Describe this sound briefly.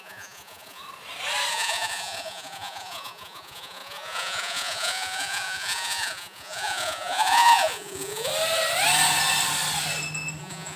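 A 5-inch FPV freestyle quadcopter's brushless motors and propellers whining in repeated swells.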